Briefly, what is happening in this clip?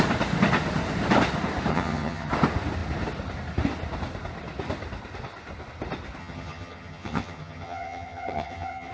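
Kintetsu electric train passing close by, its wheels clattering rapidly over the rail joints.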